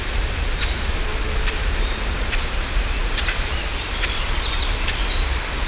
Niévroz, chemin du Pont Henri, automatic water spray